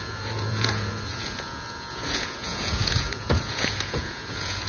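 Footsteps crunching on trackside ballast and dry grass, with scattered crackles and a few heavier steps about three seconds in.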